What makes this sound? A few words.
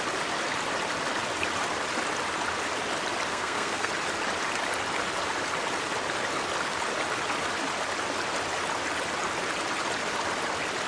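river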